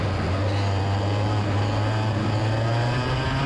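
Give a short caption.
Racing kart's Vortex VLR 100cc two-stroke engine at full race pace, its revs climbing and dropping again and again as it accelerates and brakes through corners.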